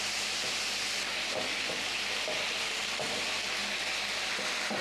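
Chicken strips frying in a nonstick pan over a medium flame, cooking in the liquid from their yogurt marinade with no water added: a steady sizzle, with a spatula stirring and giving a few faint knocks against the pan.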